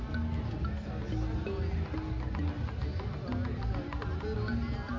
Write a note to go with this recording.
Trying out thumb pianos taken from a bag